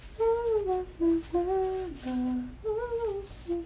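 A young woman humming a tune to herself, a run of held and sliding notes that rise and fall.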